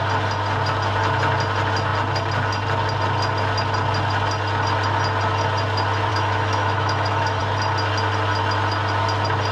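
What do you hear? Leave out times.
Metal lathe running steadily, its tool taking a cut along a steel shaft, with a strong even hum under the whine of the drive.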